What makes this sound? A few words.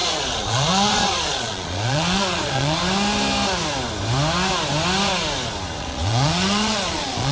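chainsaw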